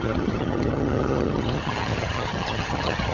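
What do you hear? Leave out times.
Outdoor ambience of a steady rushing noise like flowing water, changing abruptly several times with the scene cuts.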